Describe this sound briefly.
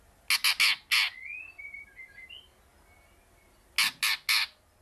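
White-rumped shama calling.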